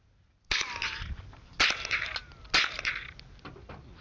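Three rifle shots about a second apart, each with a short echoing tail.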